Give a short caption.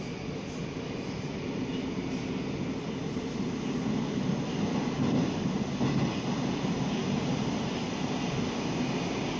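Running noise of an 81-760/761 "Oka" metro train heard from inside the passenger car as it travels through the tunnel: a steady, dense rumble of wheels on rail and running gear.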